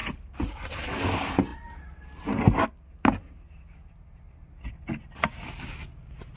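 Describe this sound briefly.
A cardboard box and a helmet's packaging being handled.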